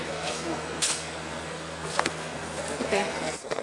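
Indistinct background voices over a steady low hum that cuts off near the end, with a few sharp clicks.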